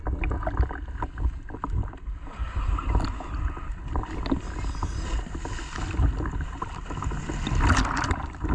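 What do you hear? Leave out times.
Choppy sea water splashing and sloshing around a camera at the surface as it dips in and out of the water.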